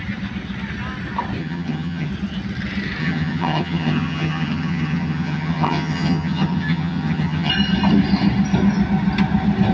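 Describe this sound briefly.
A Pakistan Railways GEU-20 diesel-electric locomotive approaching and passing close by.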